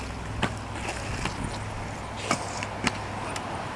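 A skateboard on asphalt giving about five short, sharp clacks at irregular moments, over a steady low rumble.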